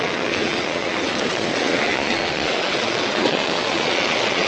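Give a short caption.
Waves breaking and washing against the stone blocks of a rock jetty: a steady surf wash with no let-up.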